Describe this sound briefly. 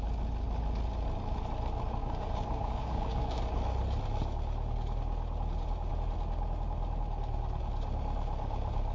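Cessna 172's piston engine and propeller running at low taxi power, heard from inside the cockpit.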